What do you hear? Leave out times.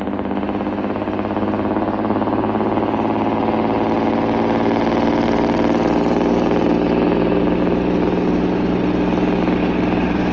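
1958 Kenworth log truck under load with three logs, its diesel engine pulling steadily through the back drop exhaust manifold, the engine note growing louder as it approaches and passes.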